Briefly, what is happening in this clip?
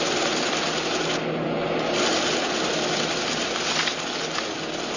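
Loud, steady mechanical noise with a low hum, like machinery or an engine running.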